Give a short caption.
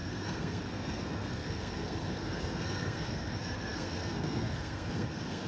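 Diesel freight locomotive of the Katy (Missouri-Kansas-Texas) railroad running steadily as it approaches on the main line.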